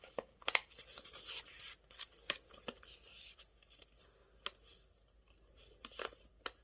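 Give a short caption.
A sheet of paper being folded and creased by hand: faint crinkling and rustling with irregular sharp crackles.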